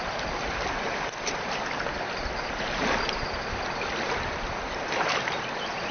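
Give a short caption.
Shallow river current rushing steadily, with a thin steady high tone above it and a few brief faint clicks.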